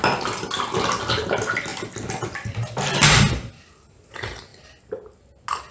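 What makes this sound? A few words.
pouring water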